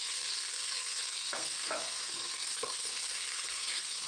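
Diced chicken breast sizzling steadily in hot oil in a stainless steel pot as it starts to brown, with a few short scrapes of a spatula against the pot as the pieces are stirred.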